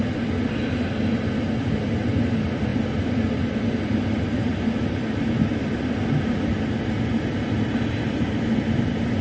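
Steady, even drone of idling vehicle engines with a faint constant hum.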